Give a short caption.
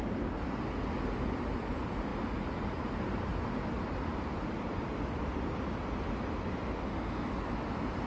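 Steady road traffic noise from busy multi-lane roads and bridge decks.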